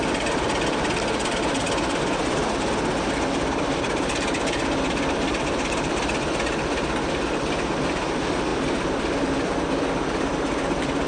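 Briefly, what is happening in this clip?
Diesel train running along the line: a loud, steady mechanical noise with wheel clatter on the rails, easing slowly in level over the stretch.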